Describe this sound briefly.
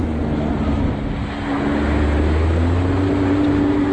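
Can-Am Maverick X3 turbo side-by-side engine running at a steady cruising speed while driving through muddy water, with a rushing hiss over the first two-thirds.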